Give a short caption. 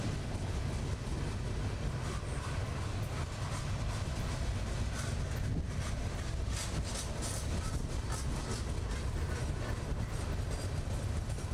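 Freight train of container cars rolling past close to the track: a loud, steady rumble of wheels on rail with the clickety-clack of wheels over rail joints.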